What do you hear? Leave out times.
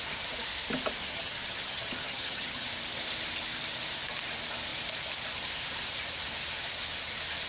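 Gray squirrel cracking open and chewing sunflower seeds: scattered sharp clicks over a steady hiss.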